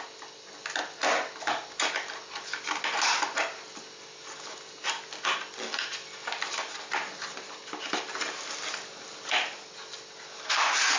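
Hands opening and handling a folding knife's cardboard box: scattered light clicks and taps, with a longer, louder rustling scrape near the end as the box flap is worked open.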